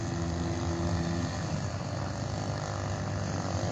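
Small brush-cutter engine of a radio-controlled model boat running at speed on the water, a steady buzzing drone.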